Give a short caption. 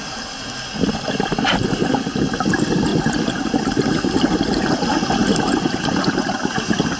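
Scuba diver breathing through a regulator underwater.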